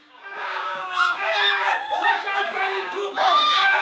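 Several people shrieking, yelling and laughing in shocked reaction, high overlapping cries with no words. They break off briefly at the start, resume about half a second in, and are loudest near the end.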